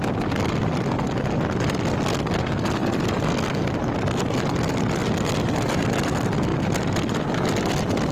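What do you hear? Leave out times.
Passenger train running at speed: a steady rumble of the coach on the track mixed with wind buffeting the microphone held outside the coach.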